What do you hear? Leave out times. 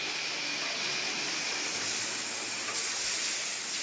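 Automatic edible oil filling and capping line running.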